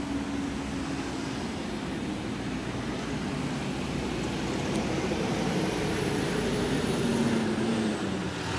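Fire department aerial ladder truck coming up the street, its engine running and growing louder as it nears. A low drawn-out tone slowly falls in pitch, dropping most near the end.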